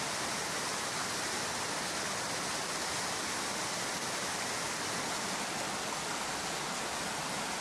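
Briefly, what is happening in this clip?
Creek water pouring over stepped rock ledges in small falls and cascades: a steady rushing and splashing.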